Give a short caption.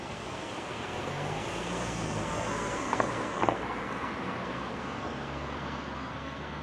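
Road traffic: cars driving past one after another, their tyre and engine noise swelling and fading several times.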